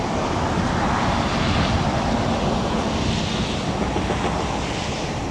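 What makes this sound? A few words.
wind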